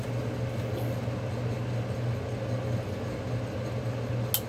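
A steady low mechanical hum with one sharp click near the end.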